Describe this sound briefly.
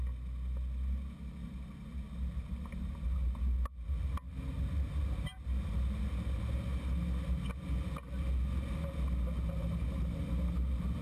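1994 Jeep Cherokee XJ driving, heard from beside its front suspension under the vehicle.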